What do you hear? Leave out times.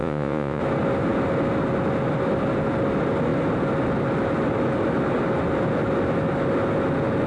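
Airbus A320 passenger cabin in cruise beside the wing-mounted jet engine: a loud, unchanging rush of engine and airflow noise with a steady mid-pitched hum running through it.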